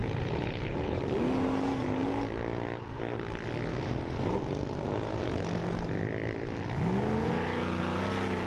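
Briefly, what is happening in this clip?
Off-road race truck engines revving hard and running at high speed on a dirt track, the pitch climbing and dropping again and again as the throttle opens and closes.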